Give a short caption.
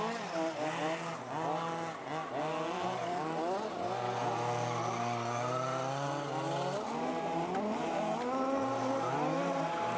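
Several radio-controlled model racing cars lapping together, their small engines revving up and down so the pitch rises and falls constantly as they accelerate and brake around the cones.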